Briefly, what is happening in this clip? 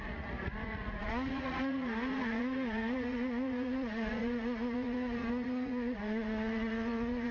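Mobcross bike's small moped-based engine heard from on board, running hard at high revs at a fairly steady pitch. The pitch wavers down and back up as the throttle is eased and opened again.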